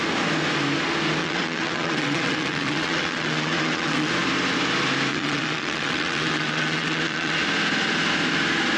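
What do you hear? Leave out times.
C8 Corvette's LT2 6.2-litre V8, with ported and milled heads and an SS2 camshaft, running a full-throttle chassis dyno pull.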